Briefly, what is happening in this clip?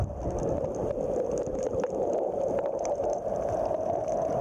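Muffled underwater water noise picked up by a submerged camera.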